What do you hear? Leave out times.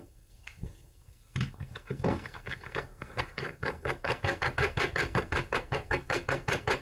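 Green 3D-printed plastic vise being handled and tightened around a small receiver board.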